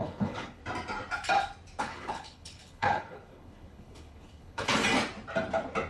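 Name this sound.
dishes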